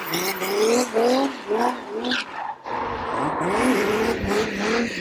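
Turbodiesel drift car's engine revving up and down in quick repeated rises and drops while sliding, with tyres skidding.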